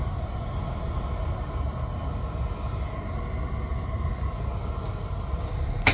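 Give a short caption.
Greyhound coach's engine and road noise rumbling steadily inside the passenger cabin while driving.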